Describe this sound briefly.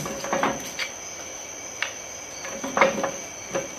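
Hand tools on a rusty Ford 9-inch rear axle housing: a screwdriver and wrench clinking and scraping against the metal in a string of irregular taps.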